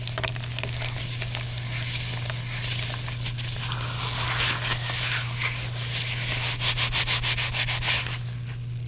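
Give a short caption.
Water-soaked gym chalk being crumbled and crushed by hand: a few crisp clicks.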